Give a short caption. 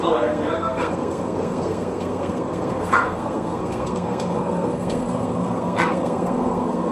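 Steady machinery drone in a submarine's diesel engine room: a continuous hum holding the same pitch throughout, like diesel engines running. A few sharp clicks and brief faint voices sound over it.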